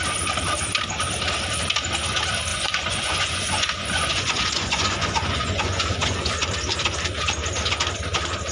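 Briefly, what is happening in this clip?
Old black diesel engine running steadily, driving a stone flour mill (aata chakki) through a flat belt.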